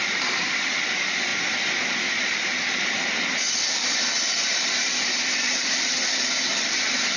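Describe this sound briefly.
Small sliding table saw running steadily.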